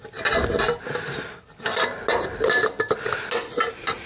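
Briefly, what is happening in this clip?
Steel power steering reservoir can on a tractor pump being handled and worked into place: irregular metal clinks, knocks and clatter, some with a brief metallic ring.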